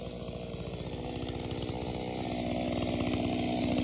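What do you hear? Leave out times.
Gas chainsaw cutting wood, revving to full throttle in short bursts and dropping back to idle between them, many times over.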